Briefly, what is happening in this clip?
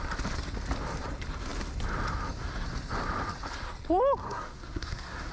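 Mountain bike rolling downhill on a dirt trail strewn with dry leaves: steady tyre noise over dirt and leaves, with a constant low rumble of wind on the microphone.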